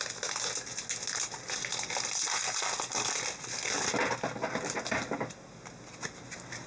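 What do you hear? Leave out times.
Plastic wrapper of an Upper Deck hockey card pack crinkling in the hands as it is opened, with the cards rustling and sliding against each other as they are shuffled.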